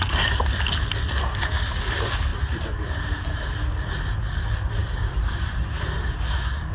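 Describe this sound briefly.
A steady low rumble with scattered, irregular sharp clicks and knocks, and faint voices now and then.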